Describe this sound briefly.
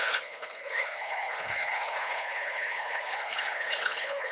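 1:14 scale RC hydraulic excavator (Volvo EC380 model) working, its electric hydraulic pump whining as the boom and arm move. Birds chirp alongside, with a couple of sharp clicks.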